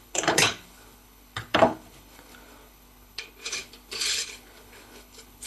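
Steel rotisserie spit and its pronged forks clinking and scraping as they are worked into a trussed raw chicken: two sharp clatters in the first two seconds, then lighter clinks, a longer scrape about four seconds in, and a last clink near the end.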